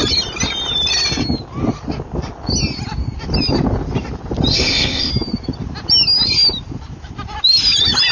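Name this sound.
gull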